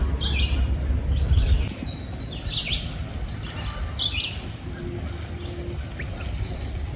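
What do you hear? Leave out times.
Many short, high bird chirps repeating through the woods.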